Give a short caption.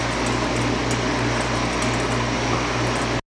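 Plasma-globe kinetic sculpture running with a steady electrical hum and hiss.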